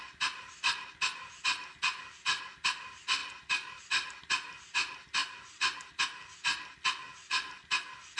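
Model steam engine running, its exhaust chuffing in an even beat of about two and a half puffs a second, each a sharp hiss that dies away before the next.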